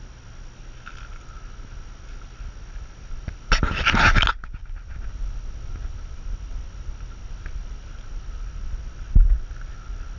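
Handling noise from a camera being moved among tree branches: a short burst of scraping and rustling about three and a half seconds in and a single sharp thump near the end, the loudest sound, over a faint low wind rumble.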